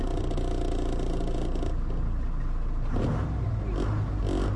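Truck engine running steadily, with a hiss over it that stops about two seconds in.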